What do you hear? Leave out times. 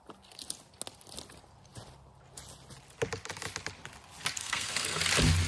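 Dry, rotten spruce branches and brush crunching and crackling as they are handled in cleanup, in irregular snaps and rustles.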